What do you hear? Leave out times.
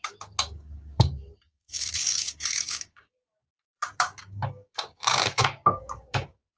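Plastic and wooden toy cutting fruit being handled: repeated short rasping rips as the hook-and-loop-joined halves are pulled apart, mixed with clicks and knocks of the pieces and the wooden toy knife against a wooden cutting board.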